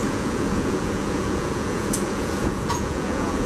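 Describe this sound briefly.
New York subway train, an R68 car on the G line, running on the rails with a steady rumble and clatter and faint wheel squeal.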